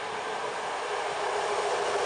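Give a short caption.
SU45 diesel locomotive hauling three passenger coaches past at close range.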